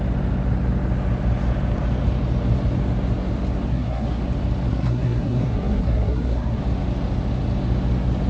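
Charter boat's engine running steadily, a low, even drone with no change in pace.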